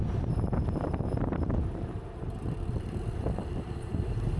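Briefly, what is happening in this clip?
Wind buffeting an action camera's microphone while riding an e-bike, a steady low rumble with scattered short clicks and rattles.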